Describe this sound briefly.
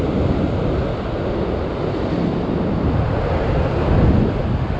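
Rough sea surf breaking and washing against a rock ledge in repeated surges, with wind buffeting the microphone.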